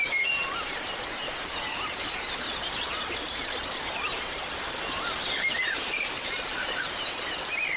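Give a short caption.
Many small birds chirping and calling over a steady hiss of outdoor background noise.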